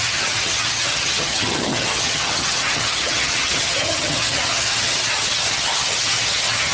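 Steady, even hiss like falling rain, with faint indistinct voices underneath.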